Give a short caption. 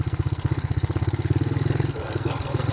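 Yamaha Moto 4 quad's single-cylinder four-stroke engine running under the rider, heard close up.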